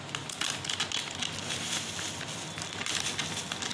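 Plastic spice packet crinkling and crackling in the hand while mustard powder is shaken out of it, a rapid irregular run of small crackles that grows busier in the second half.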